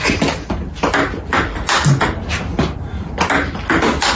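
Table tennis ball clicking off the bat and bouncing on the table in quick forehand strokes, several sharp knocks a second, often in close pairs. The bat is faced with XIOM Omega VII China Ying, a very hard 60-degree sticky rubber that the player finds the ball does not sink into.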